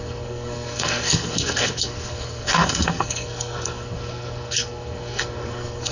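Small metal clicks and rustles of hands fitting the accelerator pump linkage rod on a Carter AFB carburetor, the sharpest click about two and a half seconds in.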